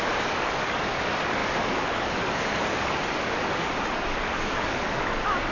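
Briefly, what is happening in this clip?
Sea waves washing onto the shore: a steady rush of surf that swells and eases slowly.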